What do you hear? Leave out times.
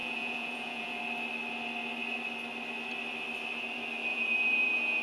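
Steady hiss of water running from a shower or tap into a bathtub.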